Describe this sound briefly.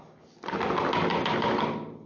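Cardboard box and clear plastic tray of foil-wrapped chocolate eggs being opened and handled in short bursts of rustling, crackling and knocks.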